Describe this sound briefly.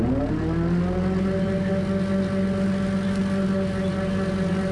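Yanmar F235 tractor's diesel engine running at steady working revs, driving a PTO rotary mulcher through tall grass.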